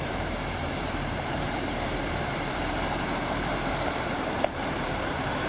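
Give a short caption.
Cummins M11 inline-six diesel of a Sterling A9500 mixer truck idling steadily.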